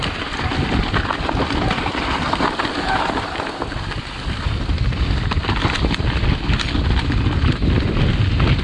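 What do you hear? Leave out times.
Wind rushing over an action camera's microphone and mountain-bike tyres rolling over a rough dirt trail, with many small rattles and knocks from the bike.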